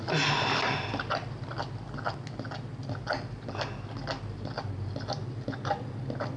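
Mother dog and her nursing puppies making small wet mouth clicks and smacks, irregular, a few a second, from suckling and licking. A brief rustle of the blanket in the first second.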